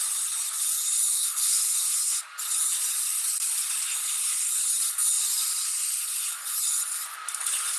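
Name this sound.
wood lathe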